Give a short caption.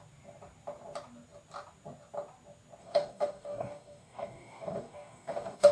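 Irregular small clicks and taps of hand wiring work: wire ends and a small tool being handled at a circuit breaker's screw terminals, with a handful of sharper clicks among them.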